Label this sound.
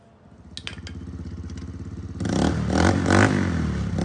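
ATV engine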